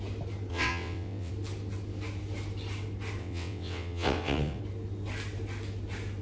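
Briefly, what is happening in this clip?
Knife tapping and scraping on a plastic cutting board as fish is cut, short knocks throughout.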